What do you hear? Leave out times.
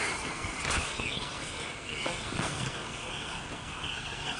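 Radio-controlled stadium trucks running on a dirt track.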